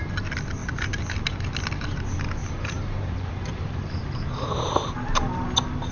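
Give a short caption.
A metal spoon clicking and scraping against food as it is scooped out and eaten, with faint chewing and mouth sounds.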